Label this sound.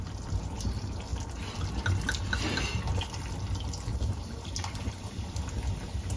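water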